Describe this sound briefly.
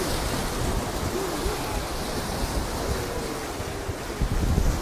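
Sea surf washing and breaking over shore rocks, with wind buffeting the microphone.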